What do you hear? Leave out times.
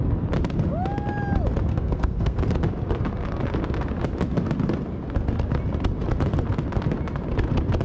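Aerial fireworks display: a dense, continuous barrage of bangs and crackling bursts.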